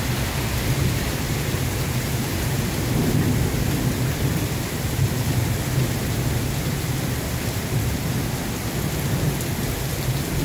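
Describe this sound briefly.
Heavy rain falling steadily on pavement and a street, with thunder rumbling low in the background, swelling and fading several times.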